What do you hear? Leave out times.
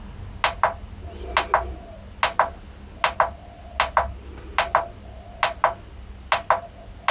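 Front-panel INPUT button of a Yamaha RX-V473 AV receiver pressed over and over to step through the inputs.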